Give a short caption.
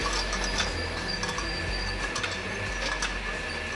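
Production-line machinery running with a steady low hum, over which tin cans give frequent, irregular light metallic clinks as they knock together.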